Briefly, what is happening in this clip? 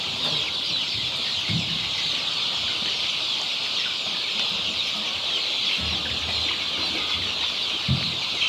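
A flock of hundreds of young chicks peeping constantly in a crowded poultry house, a dense, high, unbroken chorus of cheeps.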